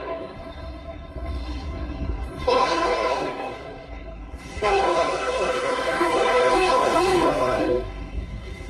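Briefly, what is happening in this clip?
Freight train horn, a multi-note chord, sounds three blasts.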